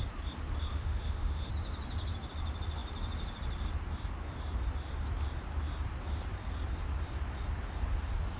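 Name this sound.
cricket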